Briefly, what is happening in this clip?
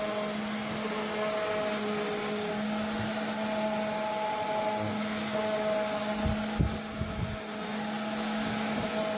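Electric orbital sander running steadily against pallet wood: a constant motor hum with a high whine over the hiss of abrasive on wood, dipping briefly a couple of times as it is pressed onto the edges.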